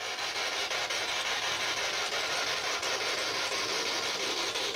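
Spirit box sweeping through radio frequencies: a steady rush of choppy radio static with no voice coming through.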